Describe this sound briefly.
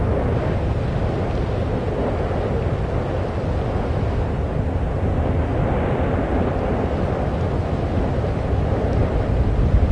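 Volcanic eruption rumbling steadily: an even, low, rushing noise with no distinct bangs or breaks.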